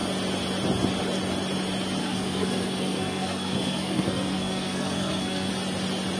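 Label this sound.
machinery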